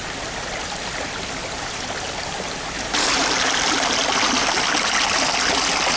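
Forest stream rushing over stones, a steady watery hiss. It is faint at first and becomes much louder and brighter suddenly about halfway through, at a cut.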